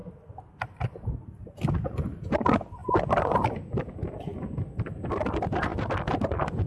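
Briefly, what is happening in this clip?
Rattling knocks and wind rumble picked up by the microphone of a helmet-mounted 360 camera on a moving electric scooter.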